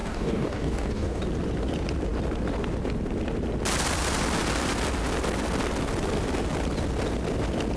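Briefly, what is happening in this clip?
Thunderstorm with rain: a continuous deep rumble of thunder under steady rain noise.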